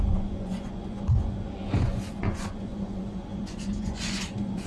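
Hands pressing and smoothing soft pide dough on a countertop: faint rubbing with a few soft taps, and a brief rustle about four seconds in.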